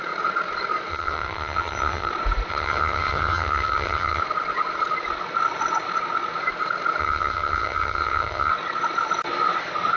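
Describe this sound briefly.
Milling machine taking a final light cut on the flats of a steel bolt head with an end mill, a steady high-pitched cutting whine over the machine's running noise.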